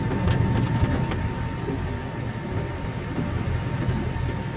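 Cabin noise of a Daihatsu car with a manual gearbox cruising in 4th gear on a wet road: steady engine and tyre rumble, with a faint steady whine. A few light ticks come in the first second or so.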